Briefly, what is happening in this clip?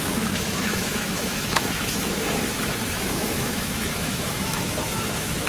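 Steady rush of running water.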